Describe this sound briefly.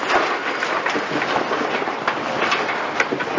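A CAT 340 long-reach excavator's engine hums steadily.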